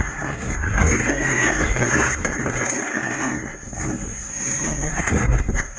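Wind buffeting an action camera's microphone with snow spray rushing against it as a snowboard rides through powder, with a loud bump right at the start. A thin steady high whine runs underneath.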